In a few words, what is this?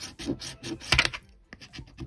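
lottery ticket scratching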